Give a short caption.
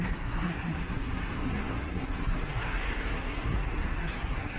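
Steady hubbub of a busy railway station concourse: a low rumble with indistinct voices in the background and a couple of brief clicks.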